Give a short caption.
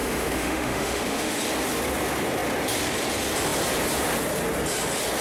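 Automatic rice-cake weighing and packaging machinery running: a continuous loud mechanical clatter with a regular rhythm.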